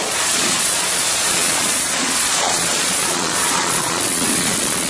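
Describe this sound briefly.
Pressure-washer lance spraying water onto a car's body and wheel, a steady hiss.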